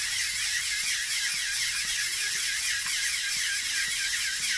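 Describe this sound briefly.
Motor-driven LEGO Technic pneumatic pumps running steadily: a high mechanical whir that pulses rapidly and evenly with the pump strokes.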